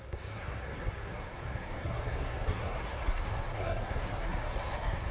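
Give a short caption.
Sleeper train carriage running on the track, heard from inside: a steady low rumble and rattle.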